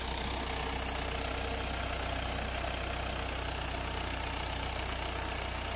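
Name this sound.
tractor engine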